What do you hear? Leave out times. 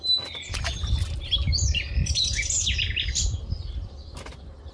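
Birds chirping and whistling.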